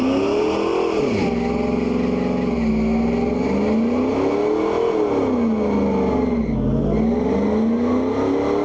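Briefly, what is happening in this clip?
Pickup truck engine in a burnout, revved up and down repeatedly.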